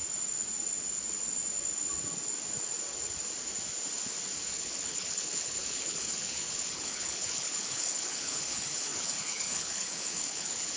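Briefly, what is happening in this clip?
Steady rushing background noise with a thin, constant high-pitched whine running through it; no distinct eating or animal sounds stand out.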